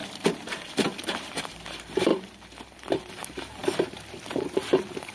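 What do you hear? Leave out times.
Clothes being hand-washed in a metal basin of soapy water: wet fabric scrubbed and squeezed.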